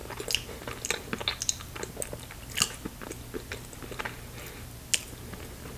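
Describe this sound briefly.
Close-miked chewing of soft chocolate tiramisu cake and cream: a steady run of small wet mouth clicks and smacks.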